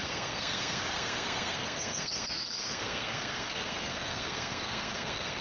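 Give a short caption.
Steady rushing of a mountain stream.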